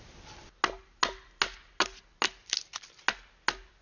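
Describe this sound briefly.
Axe chopping and splitting wood.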